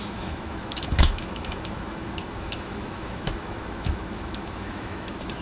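Scattered light clicks and knocks of objects being handled, with one louder thump about a second in, over a steady low background hum.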